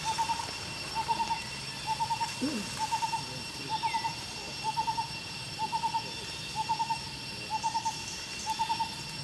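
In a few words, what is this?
animal call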